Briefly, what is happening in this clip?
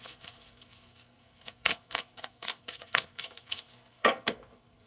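A deck of oracle cards being shuffled by hand.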